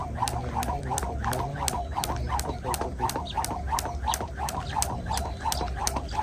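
Skipping rope hitting the ground in a steady, fast rhythm, about three strokes a second, during continuous jump-rope skipping.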